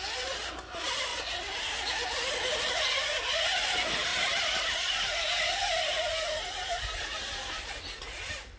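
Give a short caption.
Electric drivetrain of a 1/8-scale custom rock crawler RC car whining under load as it crawls over rocks, the gear whine rising and falling in pitch with the throttle.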